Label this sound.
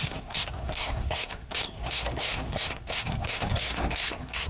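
ratchet wrench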